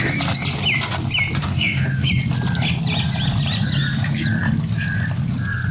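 Birds chirping and calling over and over, with faint knocks and patter of boiled peanuts in their shells poured from a pot into an aluminium colander, over a steady low hum.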